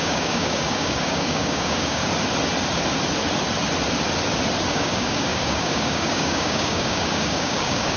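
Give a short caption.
Waterfall cascading over boulders: a steady, unbroken rush of white water, even from low to high pitch.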